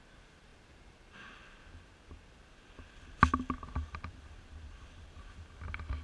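A cluster of sharp clicks and knocks about three seconds in, with a few more near the end, over a low steady rumble.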